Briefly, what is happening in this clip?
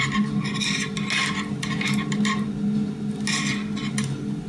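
Metal double-pointed knitting needles clicking and scraping against each other as knit stitches are worked in the round.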